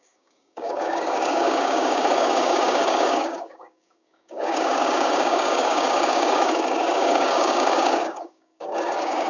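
Electric sewing machine stitching a straight seam in three runs of a few seconds each, with brief stops between them, sewing a line of stay stitching along a muslin skirt's waistline.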